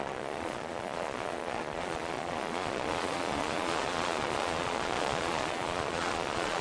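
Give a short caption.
Wind rushing over the microphone of a moving scooter, with the scooter's engine running underneath.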